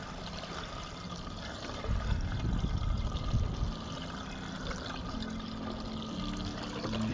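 Small waves lapping and splashing against a kayak hull, with a low rumble that swells about two seconds in.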